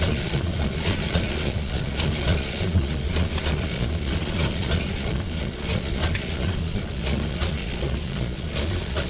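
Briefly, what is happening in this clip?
Swedish SJ class E2 steam locomotive No. 1040 under way, heard from inside its cab: a steady clatter of wheels over the rails over the locomotive's continuous low running noise.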